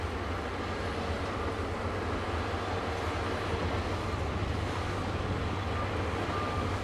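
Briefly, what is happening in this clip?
Heavy diesel engine of a Shantui crawler bulldozer running steadily under load while pushing dirt, with a deep rumble.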